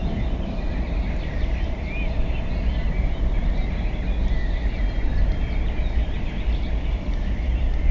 04:00 Berlin, Buch, Mittelbruch / Torfstich 1 - pond, wetland ambience
early morning ambience, a creature is investigating the hidden microphones again.
Deutschland, 15 May 2021